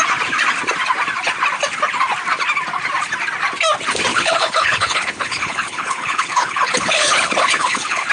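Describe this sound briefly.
A large flock of white broiler chickens clucking and chattering continuously, many calls overlapping, with a few brief knocks.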